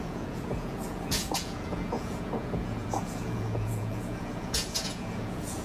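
Gym room noise: a steady low hum with two sharp knocks, about a second in and again about four and a half seconds in, and a few lighter ticks.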